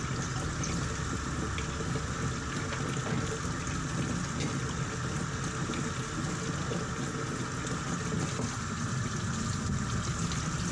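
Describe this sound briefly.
Water running steadily from a faucet into a utility sink, splashing over a plastic cover held under the stream to heat it so it expands and loosens from the metal cutter grid.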